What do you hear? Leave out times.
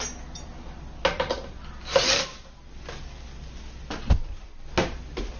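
Flat-pack drawer panels being handled and fitted together by hand: irregular scrapes and rubs of board against board, with light knocks.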